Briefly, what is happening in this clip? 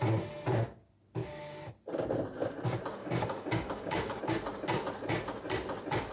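Singer Quantum Stylist computerized embroidery machine running on a test after repair: a couple of short bursts of mechanism noise.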